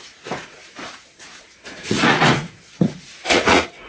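A metal baking sheet being pulled out of a kitchen cabinet: a scraping clatter about two seconds in, then a few sharp knocks.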